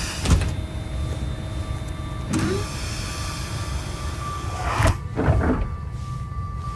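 Low steady rumble of film room ambience, with a few soft knocks and a short creak scattered through it, and a faint steady high tone that comes in about halfway.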